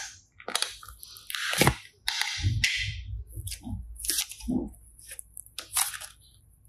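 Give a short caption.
Hands handling a popsicle-shaped slime toy and squeezing slime: a run of irregular crackles, clicks and squishy pops.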